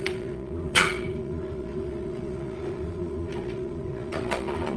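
Steady electrical room hum, broken by one sharp knock about a second in and a few light clicks near the end, as a wooden-backed whiteboard eraser is set down on the whiteboard's tray.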